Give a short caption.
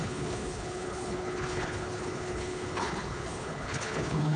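Automatic film winder running: a steady machine hum.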